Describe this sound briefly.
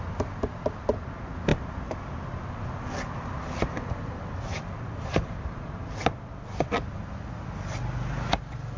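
Large knife chopping into the husk of a young green coconut, trimming it into shape.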